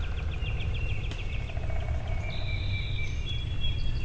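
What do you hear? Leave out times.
Eastern wild turkeys gobbling, several rapid rattling calls repeated through the stretch, over a steady low rumble.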